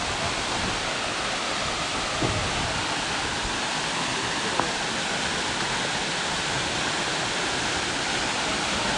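Waterfall: a steady rush of falling water, with two faint clicks midway.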